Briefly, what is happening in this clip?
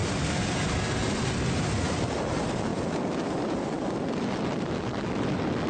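Suzuki GSR inline-four motorcycle at speed with heavy wind rush over the microphone.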